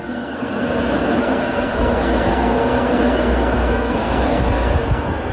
Sound effects > Vehicles
tram-apple-10
Recording of a tram (Skoda ForCity Smart Artic X34) near a roundabout in Hervanta, Tampere, Finland. Recorded with an iPhone 14.
vehicle, tram, outside, tramway